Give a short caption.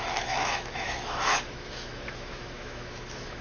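Pointed dip-pen nib scratching on paper in groups of short strokes, with pauses between them, as a name is written in calligraphy.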